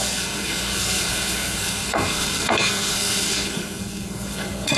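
Yorkshire pudding batter sizzling as it is ladled into smoking-hot sunflower oil in a pudding tin, a steady hiss that shows the oil is hot enough to start cooking the batter at once. Two light clicks come about two and two and a half seconds in, the hiss fades, and a brief louder clatter follows about four and a half seconds in.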